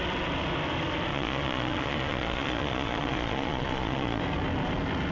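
Loud, steady jet noise from an Avro Vulcan bomber's four Rolls-Royce Olympus turbojets during a display flypast.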